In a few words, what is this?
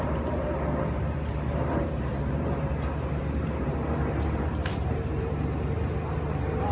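golf swing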